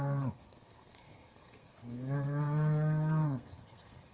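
Cattle mooing: a low moo that ends about half a second in, then a second long, steady moo from about two seconds in.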